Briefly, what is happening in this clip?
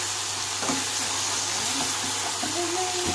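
Prawns and vegetables sizzling steadily in a hot non-stick wok as they are stirred, with a couple of light knocks of the spatula against the pan.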